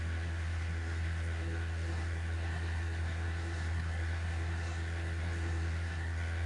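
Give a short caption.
Toyota Camry Hybrid's 2.5-litre four-cylinder engine (A25A-FXS) running steadily in maintenance mode, held at speed with the accelerator pressed to the floor to circulate and bleed the coolant. It is heard from inside the cabin as a constant low hum.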